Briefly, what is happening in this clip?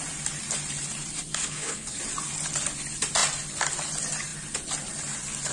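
Hands crushing and crumbling wet sand-cement and red dirt in a basin of muddy water. Gritty crunching and squelching come in irregular bursts, with water sloshing and grit splashing down.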